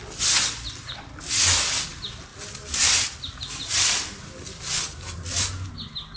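Straw broom sweeping fallen leaves and twigs across brick paving: a rustling swish about once a second. Faint short chirps of small birds between the strokes.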